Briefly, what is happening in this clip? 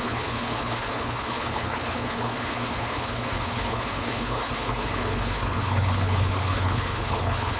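Steady low electrical hum over a fan-like hiss.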